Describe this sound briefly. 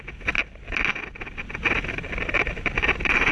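Road bike rolling along a tarmac path: a continuous rush of tyre and riding noise with wind on the microphone.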